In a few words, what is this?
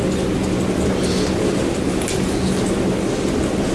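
room hum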